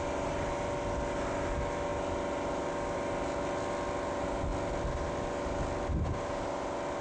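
Steady outdoor background hum and hiss, with a few faint steady tones, and wind buffeting the microphone twice in the second half.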